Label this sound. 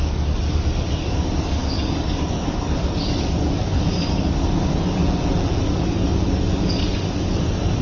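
bird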